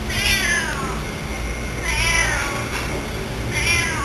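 A cat meowing three times, about a second and a half apart, each meow falling in pitch.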